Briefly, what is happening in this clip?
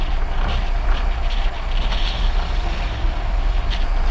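Steady wind and road rumble on a camera riding on a follow car down a mountain road.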